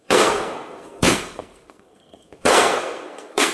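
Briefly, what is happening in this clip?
A 30-shot multi-colour aerial firework cake (Supreme Fireworks Rock Dance) firing shot after shot.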